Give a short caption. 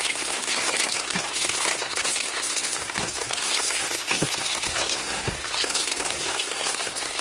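Heavy rain pattering on surfaces, a dense steady hiss full of small drop hits.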